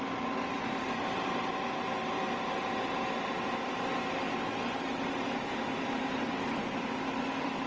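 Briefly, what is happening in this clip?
FEMCO BMC 110R2 CNC horizontal boring mill with a 4.3-inch spindle running under power.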